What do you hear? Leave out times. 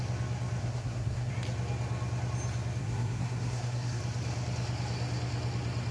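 Steady low mechanical hum, like an idling engine or motor, with a few faint scattered clicks.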